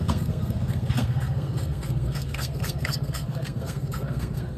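A heavy knife chopping into a pomfret on a wooden cutting block, a scatter of sharp knocks with a quick run of them about halfway through. Under it, the steady pulsing drone of an idling engine is the loudest sound.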